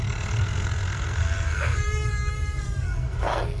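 Creaking of a slowly opened door: long, pitched creaks, the second sliding slowly down in pitch about two seconds in.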